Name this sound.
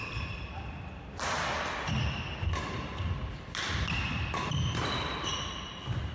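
badminton rally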